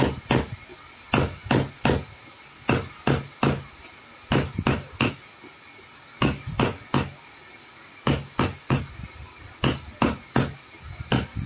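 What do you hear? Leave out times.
Hammer strikes in quick runs of several blows, with short pauses between the runs, over a faint steady high-pitched tone.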